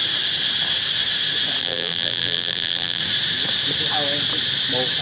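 Steady, high-pitched chorus of insects, with a few brief wavering calls about one and a half seconds in and again near the end.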